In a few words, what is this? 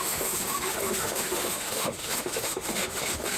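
cooking utensils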